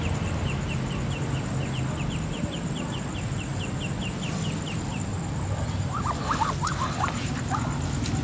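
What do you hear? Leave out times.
Muscovy ducklings peeping.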